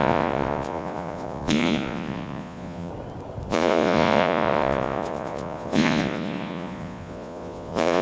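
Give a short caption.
Whoop-Ass (Zippidy Zam) 500-gram fireworks cake firing shot after shot.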